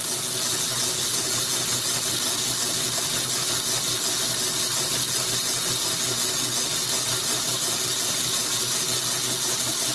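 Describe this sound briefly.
Dayton power hacksaw running steadily, its reciprocating blade sawing through a metal round bar clamped in the machine's vise.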